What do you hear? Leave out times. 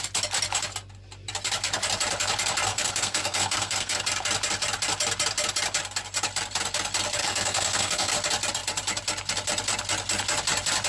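Eggs being beaten by hand in a glass bowl, the utensil clicking rapidly and steadily against the glass, with three brief pauses.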